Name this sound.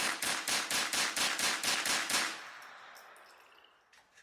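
rifle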